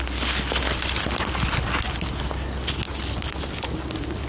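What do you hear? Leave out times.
Dry-grass tinder bundle catching fire.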